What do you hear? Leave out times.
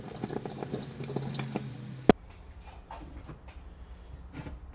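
Workshop work on metal parts with hand tools: irregular sharp clicks, taps and knocks.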